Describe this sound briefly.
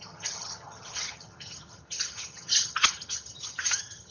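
Dry fallen leaves crackling and rustling in short, irregular bursts as young macaques shift about on them.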